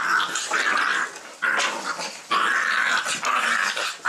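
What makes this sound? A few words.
puppy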